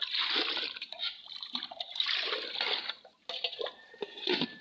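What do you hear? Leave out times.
Shallow water sloshing, dripping and trickling as hands work in it and water is poured into an aluminium pot, with a few sharp clicks.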